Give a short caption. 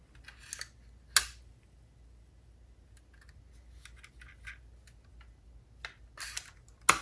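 Irregular small clicks, taps and scraping from hands handling and working on a cassette walkman, with a sharp click now and then.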